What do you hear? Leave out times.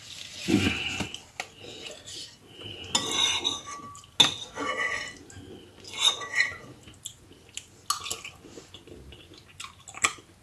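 Eating at the table: chewing, with a metal spoon and fork clinking and scraping against a ceramic bowl of noodles in scattered short clicks.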